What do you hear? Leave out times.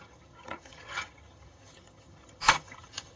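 A laptop hard drive and a plastic drive enclosure being handled and set down on a tabletop.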